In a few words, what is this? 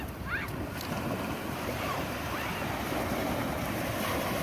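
ocean waves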